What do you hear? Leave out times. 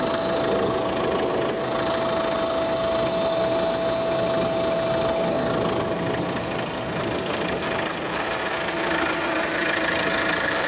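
Chevrolet Winstorm SUV's engine idling, heard from underneath the car, a steady hum with a thin steady whine through the first two-thirds.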